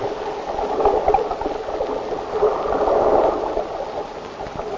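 Soft bubbling, gurgling water, swelling a little past the middle and fading toward the end.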